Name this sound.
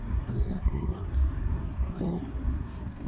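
marmoset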